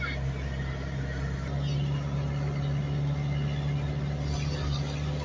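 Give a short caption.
Passenger van driving on a highway, heard from inside the cabin.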